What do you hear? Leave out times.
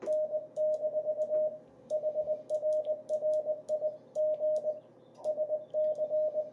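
Morse code (CW) from an amateur radio transceiver on the 40 m band: a single tone of about 600 Hz keyed in a steady stream of dots and dashes, with brief gaps between words, over a low hiss of band noise.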